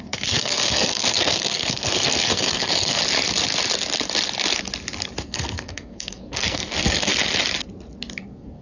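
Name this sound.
packaging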